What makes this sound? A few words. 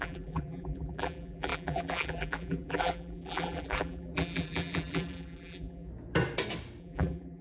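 whisk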